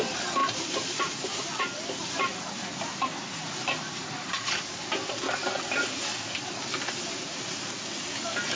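Mud crab pieces sizzling in a hot wok while being stir-fried, with a steady hiss and a metal utensil knocking and scraping against the wok at irregular intervals, about once or twice a second.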